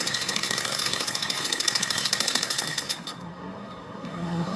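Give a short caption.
An ordinary household sewing machine, about 18 years old, running steadily as it stitches free-motion embroidery on cloth stretched in a hoop.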